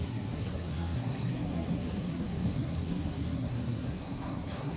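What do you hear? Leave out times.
A steady low rumble with a faint constant hum, unchanging throughout, with a few faint ticks.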